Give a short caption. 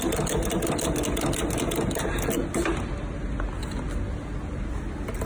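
Industrial sole-stitching sewing machine running at speed, a rapid, even clatter of needle strokes.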